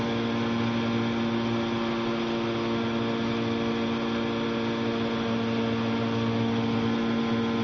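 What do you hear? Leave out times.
Challenger II light-sport aircraft's engine and propeller droning steadily in level flight, heard from inside the cockpit, with a strong even pitch.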